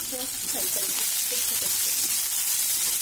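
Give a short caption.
Chopped onions sizzling in hot ghee in a kadhai, stirred with a steel spatula.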